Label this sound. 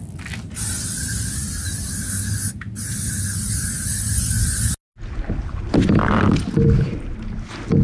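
kayak paddle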